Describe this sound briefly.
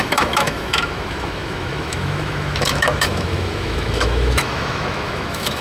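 Clicks and metallic clinks from a street parking-ticket machine as its buttons are pressed and coins go in.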